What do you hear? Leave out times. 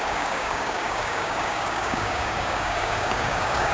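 Shallow, stony stream running over rocks.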